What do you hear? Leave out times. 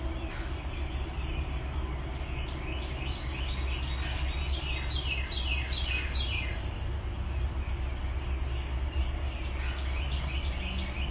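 Steady rush of river water pouring over a low dam and through rocky shoals below.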